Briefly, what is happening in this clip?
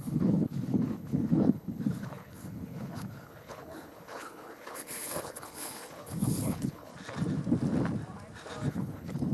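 Footsteps of someone walking over dry desert ground and scrub, uneven soft thuds and rustling, with wind on the microphone and faint, indistinct voices.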